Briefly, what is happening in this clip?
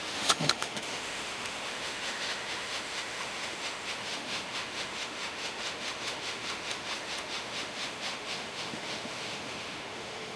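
Fixed-spool fishing reel being wound in.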